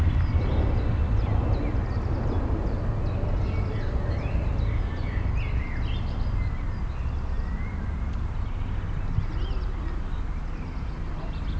Spring, Sunday, late afternoon in an urban residential district. A plane, birds, cars, a motorcycle, a few people in a distance. Binaural recording, Soundman OKM II Klassik microphone with A3-XLR adapter and windshield, Zoom F4 recorder.
Kronshagen, Germany, 7 May